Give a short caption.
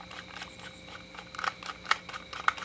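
Screwdriver working the brass main jet out of a Briggs & Stratton carburetor body.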